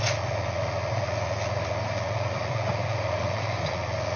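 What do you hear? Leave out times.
Steady low hum under faint plastic crinkles and light clicks as a trading card is slid into a clear plastic sleeve and a hard plastic card holder.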